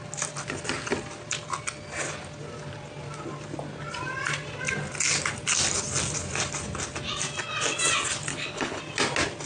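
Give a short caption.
Close-up eating sounds: a person eating rice and curry by hand, with chewing, mouth smacks and sharp clicks over a steady low hum.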